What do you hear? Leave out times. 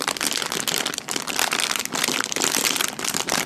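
A plastic sweets multipack bag holding small wrapped mini bags, crinkled and scrunched in the hands with dense crackling.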